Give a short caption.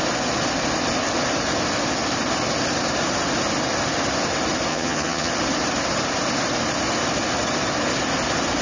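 River water pouring over a low weir, a steady rush of whitewater.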